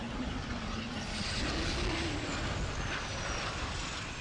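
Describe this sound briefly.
Diesel racing truck's engine running hard as it drives past.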